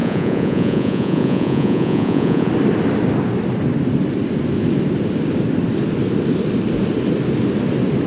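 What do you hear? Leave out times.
Ocean surf washing in over the sand, a steady rush of water noise, with wind on the microphone.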